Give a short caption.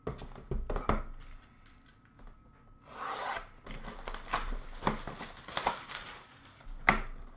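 Cardboard trading-card box and its plastic wrapping being torn open and handled by hand: irregular tearing and crinkling, cardboard rustling and a few sharp knocks.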